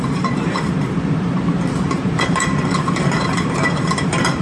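Steady low rumble of a commercial gas range burning on high under the kitchen ventilation, with a few light metallic clinks as an omelet pan with clarified butter in it is tilted and swirled on the burner's iron grate.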